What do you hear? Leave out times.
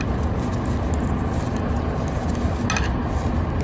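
Knitting needles clicking and scraping faintly as stitches are worked, over a steady low background hum.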